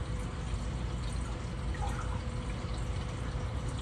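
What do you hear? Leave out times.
Reef aquarium water circulating: a steady trickling, dripping wash over a low rumble, with a faint steady hum.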